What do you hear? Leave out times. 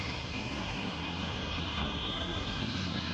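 Ilyushin Il-76TD's four Soloviev D-30KP turbofan engines running loud, with a steady whine over the rumble.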